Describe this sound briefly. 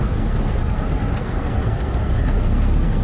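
Footsteps of someone walking up a paved lane, over a steady low outdoor rumble.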